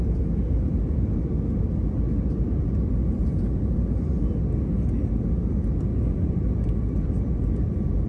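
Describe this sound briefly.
Steady cabin rumble of an Airbus A320neo in flight: Pratt & Whitney geared-turbofan engines and rushing air, deep and unbroken, heard from inside the passenger cabin.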